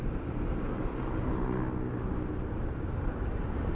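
Kawasaki Versys 650 parallel-twin engine running steadily at low road speed, under a constant rush of wind and road noise.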